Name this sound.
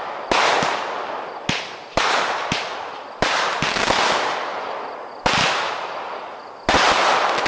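firework cake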